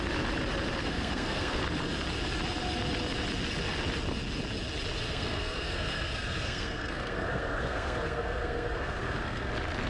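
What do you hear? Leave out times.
Wind rushing over the handlebar camera's microphone with tyre noise as a mountain bike rides fast along a paved road.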